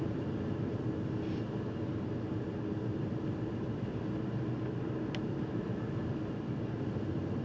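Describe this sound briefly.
Car ferry under way: a steady low hum from the ship's engines mixed with wind and sea noise, broken by a few light ticks.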